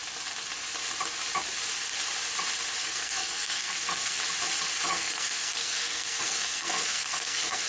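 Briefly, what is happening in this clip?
Dandelion greens and red pepper sizzling in hot coconut oil in a frying pan as they wilt, with a spatula knocking and scraping against the pan while they are stirred.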